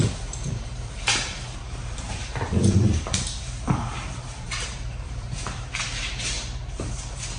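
Two Dogo Argentinos playing tug-of-war over a rope toy: a brief low vocal sound from a dog about two and a half seconds in, with scattered short clicks and scuffs of the play on a tile floor.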